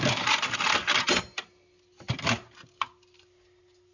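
Fire alarm pull stations and a strobe unit knocking and clattering against each other as the strobe is pushed in among them: a dense run of clunks for about a second and a half, then a few more knocks just past the two-second mark.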